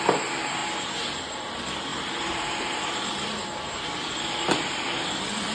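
Dyson V15 cordless stick vacuum running steadily with a rushing whoosh. Two short sharp clicks, one just after the start and one near the end.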